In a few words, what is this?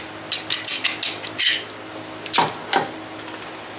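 bar clamp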